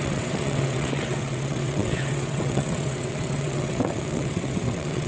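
Vehicle engines running steadily on the move, with road and wind noise.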